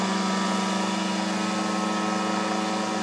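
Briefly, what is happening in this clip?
Remote-controlled crop-spraying helicopter in flight.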